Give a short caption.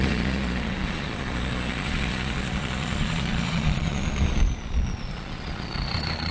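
Land Rover Defender 110's engine running at low revs as it crawls up a soft sand track.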